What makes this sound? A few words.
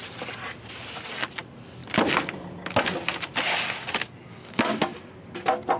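foam board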